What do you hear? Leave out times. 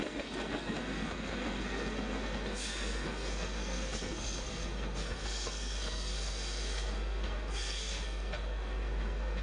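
Two Class 90 electric locomotives, DB Schenker 90036 hauling 90024, rolling slowly through pointwork with their wheels squealing against the rails on the curves.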